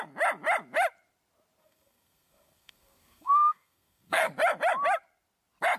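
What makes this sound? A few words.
dog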